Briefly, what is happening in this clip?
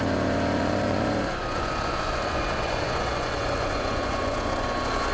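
Moto Guzzi V85 TT's 853 cc air-cooled transverse V-twin running under way, heard from the rider's seat.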